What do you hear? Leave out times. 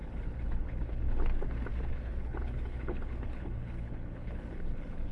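Jeep engine running at low speed on an off-road track, with frequent knocks and rattles from the vehicle jolting over ruts.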